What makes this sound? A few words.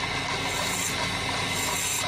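lathe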